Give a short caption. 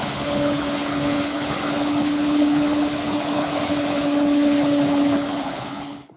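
Mitsubishi Canter dump truck's diesel engine pulling a load of sand up a steep grade.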